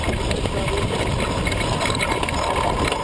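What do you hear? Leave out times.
Wind buffeting the microphone and water rushing past the hull of a small keelboat sailing hard in a strong breeze.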